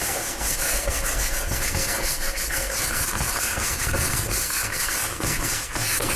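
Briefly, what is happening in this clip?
Whiteboard eraser rubbing back and forth over a whiteboard, wiping off marker writing in uneven strokes.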